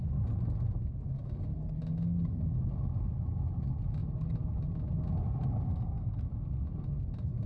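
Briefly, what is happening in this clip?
Renault Clio's engine heard from inside the cabin, held in first gear and revving up and down as the car weaves through a tight slalom.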